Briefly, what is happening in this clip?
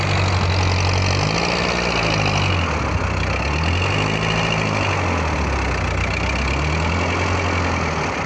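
Fishing boat's engine running.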